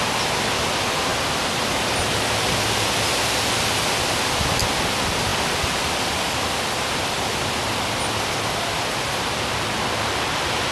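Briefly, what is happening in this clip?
Wind blowing through a leafy tree, a steady rustling hiss that hardly varies.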